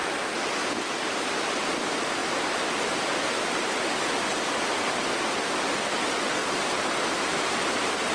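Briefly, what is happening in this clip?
Off-road vehicle driving through a water crossing.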